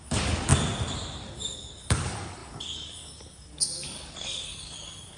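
A basketball bouncing hard on a court: five separate bounces at uneven spacing, about a second or more apart.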